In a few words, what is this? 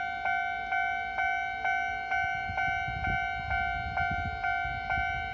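level crossing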